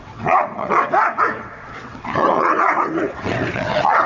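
Several dogs barking and growling in a scuffle, one dog putting another in its place: a few sharp barks in the first second and a half, then a dense burst of barking and growling from about two and a half seconds in.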